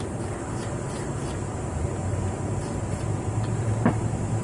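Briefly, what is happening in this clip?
Aerosol spray-paint cans hissing in short, repeated bursts.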